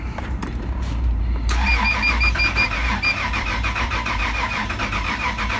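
The starter motor of a 2000 Toyota 4Runner's 3.4 L V6 cranks the engine from about two seconds in, in a steady even rhythm, and the engine does not catch. This is the crank-but-no-start fault that followed a timing belt replacement, which the mechanic takes for a timing problem.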